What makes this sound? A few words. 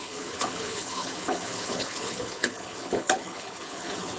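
frying pan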